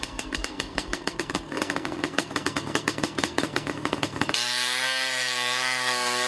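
Snowmobile engine: a fast, rattling stream of pulses, then, about four and a half seconds in, a steady engine note that wavers slightly in pitch.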